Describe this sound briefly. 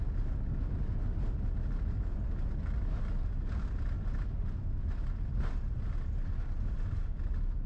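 Airbus A350-900 cabin noise during the landing rollout, heard from a seat over the wing.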